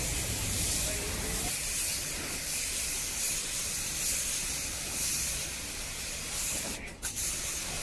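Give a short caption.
High-pressure water jet from a jet pump spray gun hitting the finned condenser coil of a split AC outdoor unit.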